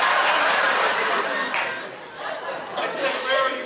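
Audience laughter and crowd noise at a live comedy show, loudest at the start and dying away over about two seconds. A single voice speaks again near the end.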